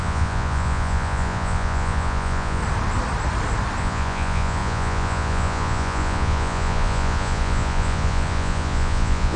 43737 Dorisa Ct
Backyard sounds consisting of crickets, birds, traffic and airplane.
MI, USA